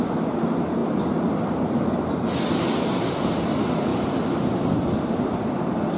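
Keihan Main Line electric train moving at a station platform: a steady rumble of wheels and running gear. A sudden high hiss starts about two and a half seconds in and fades away over the next three seconds.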